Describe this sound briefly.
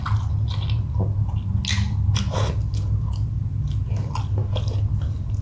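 Close mouth sounds of a man chewing a fried egg and licking his fingers: irregular soft clicks and smacks over a steady low hum.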